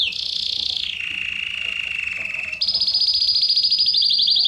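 Belgian canary singing a loud run of rapid trills: a high trill, a lower trill from about a second in, then a fast high trill again from about three seconds in that steps slightly lower near the end.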